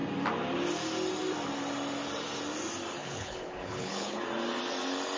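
Car engines revving at high power, their pitch rising and falling, with tires squealing against the pavement.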